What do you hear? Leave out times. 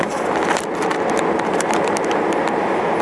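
Car driving along a highway, heard from inside the cabin: steady road and engine noise.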